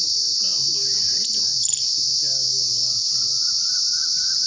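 A steady, high-pitched insect chorus, with faint voices underneath.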